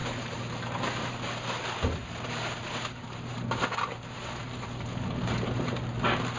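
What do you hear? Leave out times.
Mylar space blanket crinkling and rustling as it is wrapped tightly around a water-filled plastic soda bottle: irregular crackles, over a steady low hum.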